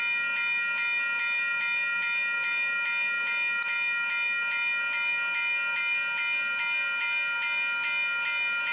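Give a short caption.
Railroad grade-crossing bell ringing steadily in rapid, even strikes while the warning signals are active. Under it.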